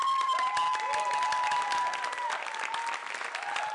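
Theatre audience applauding at the close of a stage play, with a long held tone over the clapping.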